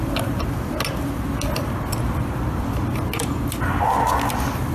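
Scattered light clicks and ticks of a hand tool working the bar nuts on the side cover of a Stihl MS-461 chainsaw, which is not running, over a low steady background rumble.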